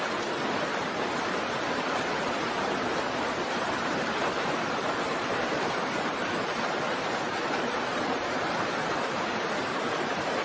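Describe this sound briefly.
Steady rain falling.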